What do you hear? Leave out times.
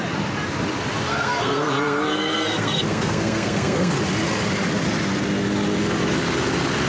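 Motorcycles riding past one after another in a procession, their engines running over steady crowd chatter.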